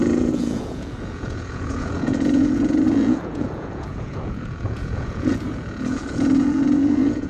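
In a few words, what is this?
dirt bike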